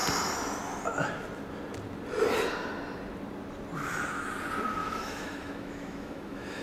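People breathing audibly while holding Superman back extensions: a few slow, controlled breaths, with an exhale as the body lifts and an inhale as it lowers.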